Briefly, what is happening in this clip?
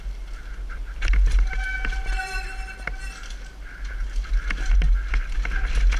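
Downhill mountain bike rattling down a rocky, rooty dirt trail: tyres on dirt and rock, with frequent sharp knocks and clatter from the frame and chain, and wind rumbling on the helmet-mounted microphone.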